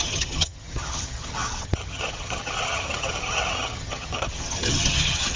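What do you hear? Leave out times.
Stickers peeled from their backing paper and pressed and rubbed down onto a paper journal page with a fingernail: close scraping, crinkling and rustling of paper.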